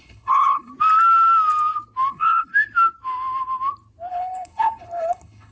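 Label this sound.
whistling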